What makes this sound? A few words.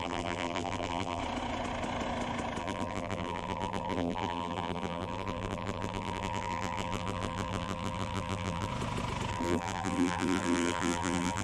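dirt bike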